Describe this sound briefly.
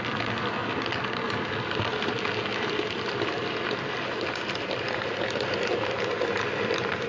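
Model Class 26 diesel locomotive running along model railway track with a train of tank wagons and a brake van: a steady motor hum with irregular clicks from the wheels on the rails.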